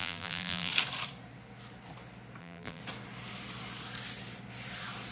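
Paper rustling as a protective sheet is laid over a loose Bible page, then a small hand iron sliding back and forth over the paper with a soft, steady rubbing.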